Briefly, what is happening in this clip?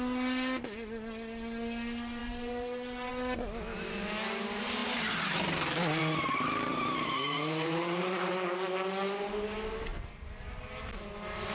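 Rally car engines at full throttle, pitch climbing hard and dropping sharply at quick upshifts. Cars rev up through the gears and sweep past one after another, over a constant low rumble of wind on the microphone.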